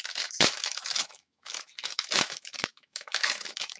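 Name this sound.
foil wrapper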